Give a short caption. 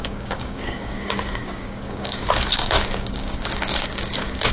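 Foil trading-card pack wrappers crinkling and tearing in the hands, with irregular sharp crackles and a few louder snaps scattered throughout.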